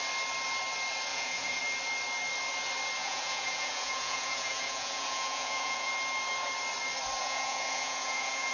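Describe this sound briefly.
Electric hair dryer running steadily on a freshly bathed puppy's wet coat.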